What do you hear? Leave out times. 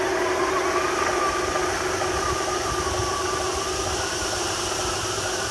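Radio-controlled model Tiger tank running as it drives away, a steady whine with a wavering higher tone that slowly fades. Wind rumbles on the microphone throughout.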